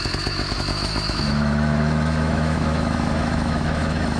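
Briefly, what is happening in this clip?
YD-100-type two-stroke motorized bicycle engine, freshly started and idling.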